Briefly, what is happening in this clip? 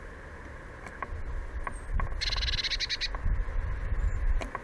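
Steady low rumble on a feeder camera's microphone, broken by sharp knocks and taps as small birds land on and peck at the plastic seed trays.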